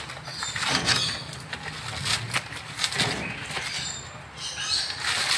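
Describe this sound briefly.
Sun bear biting and tearing at a coconut husk: irregular crunches and rips of fibrous husk.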